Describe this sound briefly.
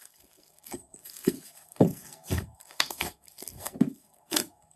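Hands squeezing and kneading slime packed with small foam beads, giving sharp crunching, crackling pops.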